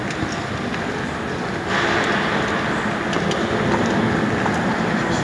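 Steady ambient room tone of a large, echoing stone church interior, with scattered faint clicks; the background noise gets slightly louder about one and a half seconds in.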